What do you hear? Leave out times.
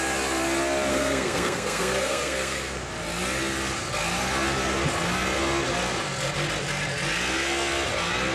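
Polaris RZR side-by-side's engine revving hard on a rough hill climb, its pitch sweeping up and down.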